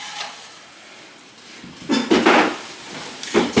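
Handling noise at a kitchen counter: things being picked up and moved, with a loud brief rustle and knock about two seconds in and a smaller one near the end.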